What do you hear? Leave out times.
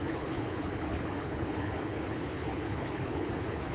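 Floodwater rushing in a steady roar as it pours across a concrete road.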